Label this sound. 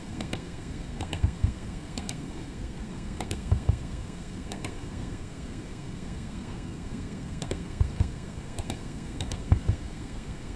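mouse and keyboard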